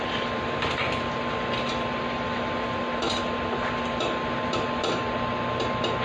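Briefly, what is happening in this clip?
A wooden spatula scrapes and taps as cooked shrimp are pushed from a frying pan into a stainless steel pot. About ten irregular clicks and knocks sound over a steady hum.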